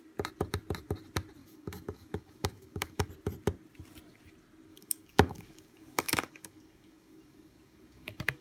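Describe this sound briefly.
Mechanical pencil with a fountain-pen-style nib tip writing on paper.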